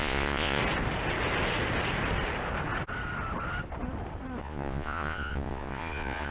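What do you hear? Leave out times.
Wind rushing over the microphone of a camera on a moving bike, mixed with road and tyre noise.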